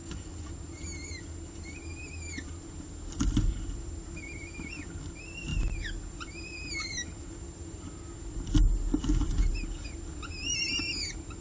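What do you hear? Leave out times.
Peregrine falcon eyases cheeping in repeated clusters of short, high, arching chirps, the begging calls of chicks being fed. A few dull thumps from the nest box and a steady low hum lie beneath.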